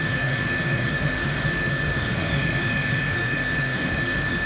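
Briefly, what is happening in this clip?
Jet turbine running steadily, a constant high whine over a rushing noise, with no change in pitch or level.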